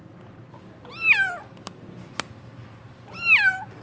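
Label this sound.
cat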